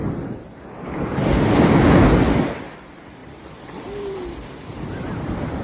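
Small waves washing up on a sandy shore, with one wave surging in and breaking about two seconds in, the loudest moment. Wind rumbles on the microphone underneath.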